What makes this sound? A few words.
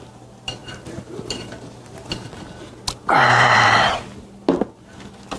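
man's exclamation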